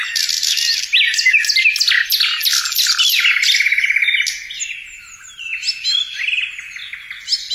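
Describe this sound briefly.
Songbirds singing together.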